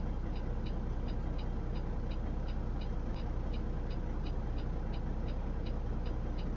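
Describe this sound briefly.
Steady low hum of an idling vehicle engine.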